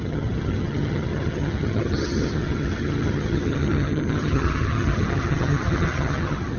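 Seawater surging and washing between shoreline rocks, a steady rushing hiss that swells about halfway through, with wind buffeting the microphone underneath.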